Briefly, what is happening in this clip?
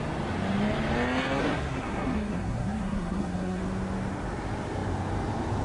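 Nissan 240SX (S13) with a turbocharged SR20DET inline-four, revving and accelerating around an autocross course.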